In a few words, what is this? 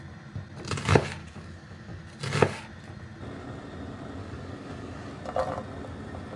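food preparation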